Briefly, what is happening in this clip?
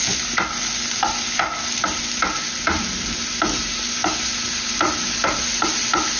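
Chopped onion, garlic and green onion sizzling in olive oil in a frying pan: a sofrito starting to fry.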